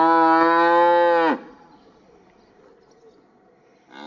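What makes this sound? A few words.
cow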